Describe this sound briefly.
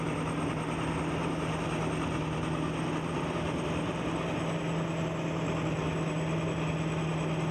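Combine harvester at work in a rice field: its 220 hp turbo diesel engine and machinery run steadily under load with a constant low hum.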